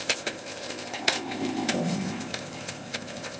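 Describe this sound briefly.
Wire brush scrubbing rusty iron scale parts under liquid in a metal tin, with sloshing and many sharp clicks and clinks of metal against metal.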